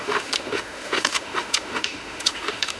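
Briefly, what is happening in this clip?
A person eating squid salad: chewing, with frequent irregular sharp wet clicks and smacks of the mouth.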